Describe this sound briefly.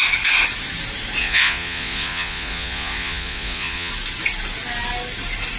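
Raw meat sizzling on a hot tabletop grill plate, with metal tongs clicking against the plate as pieces are laid out.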